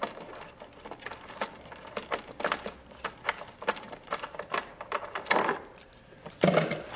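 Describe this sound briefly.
Thumb screws and wing nuts being worked loose by hand on a Kaivac 1750 cleaning machine, with small metallic clicks, taps and clatter, and a handful of louder knocks as the plastic control box and hoses are handled.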